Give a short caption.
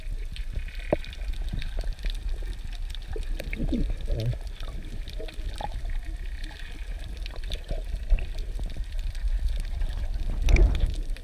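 Muffled underwater sound from an action camera below the surface: water gurgling and sloshing, with scattered sharp knocks.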